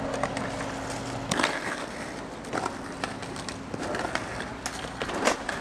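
Skateboards rolling on concrete, with several sharp clacks of boards hitting the ground, the loudest near the end.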